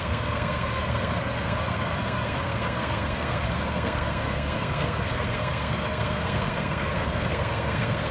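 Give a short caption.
Rice combine harvester, a crawler-tracked 4LZ-4.0ZD, with its engine and cutting and threshing machinery running steadily as it harvests paddy.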